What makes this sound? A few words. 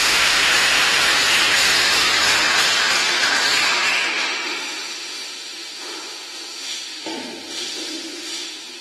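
applause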